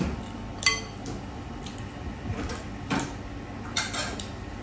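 Metal fork clinking and scraping against a glass bowl of noodle soup, with one bright ringing clink about a second in and further clinks and scrapes near the end, along with the sounds of slurping noodles.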